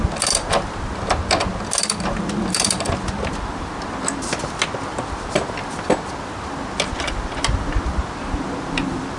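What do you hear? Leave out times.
Ratchet spanner clicking as a screw is driven in, in short runs of rapid clicks on each back-stroke.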